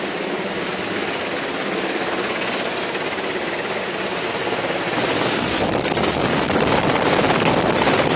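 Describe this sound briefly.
MH-60 Jayhawk helicopter hovering close overhead, its rotor and downwash making a loud, steady rush on the camera microphone.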